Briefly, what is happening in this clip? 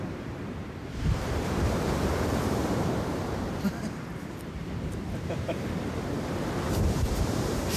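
Wind and surf with rustling and handling of tent fabric and camping gear, broken by several short swishes and bumps.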